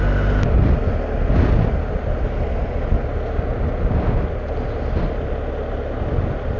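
BMW R1250GS boxer-twin motorcycle running on the move, under a steady rush of wind and road noise. A brief sharp tick sounds about half a second in.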